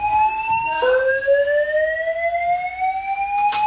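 A hotel fire-alarm voice-evacuation speaker sounding its rising whoop tone. One sweep ends about a second in, and the next climbs steadily in pitch for over three seconds. There is a single sharp click near the end.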